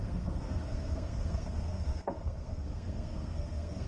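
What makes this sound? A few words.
mountain bike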